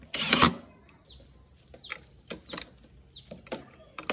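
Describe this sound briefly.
Irregular clicks, taps and knocks from handling hoverboard parts: the aluminium frame, red plastic shell and wiring connectors being set down and fitted.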